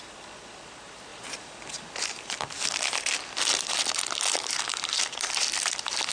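Clear plastic accessory bag crinkling in the hands as it is worked open, in quick irregular rustles from about one and a half seconds in.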